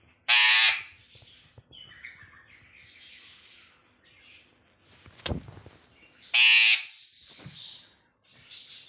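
Eclectus parrot giving two loud, harsh squawks about six seconds apart, with softer chattering calls between them and a single sharp click midway.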